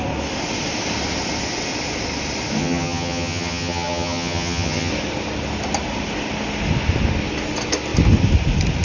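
Steady hum of factory machinery. In the last few seconds it is joined by light metallic clicks and knocks from hand tools worked on a can seamer's seaming head.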